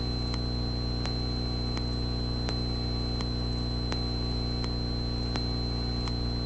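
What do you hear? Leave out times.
Steady cabin drone of a single-engine Cessna Skyhawk in level flight, heard through the aircraft intercom as a low, even hum with a thin high whine and faint regular ticking.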